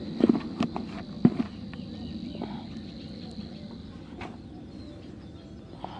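Feeder rod's spinning reel being wound in to retrieve a loaded feeder, with a few sharp clicks, under a steady high-pitched tone that fades out about three and a half seconds in.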